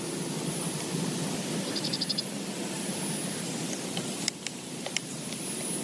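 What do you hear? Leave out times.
Heavy rain falling steadily on a tent, a dense even rush with scattered sharper ticks of drops.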